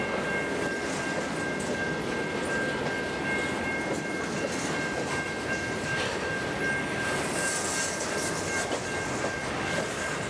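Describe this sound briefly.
Freight train of covered hopper cars rolling past close by: a steady rumble and clatter of wheels on rail.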